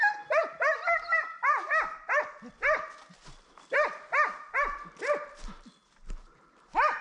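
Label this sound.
dog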